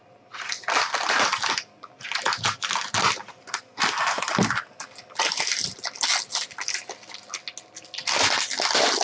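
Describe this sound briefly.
Foil trading-card pack wrappers crinkling and tearing as packs are handled and ripped open by hand, in many irregular rustling bursts.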